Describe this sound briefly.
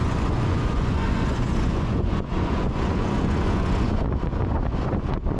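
Wind on a GoPro Hero 10's microphone and road traffic during a motorcycle ride through city streets.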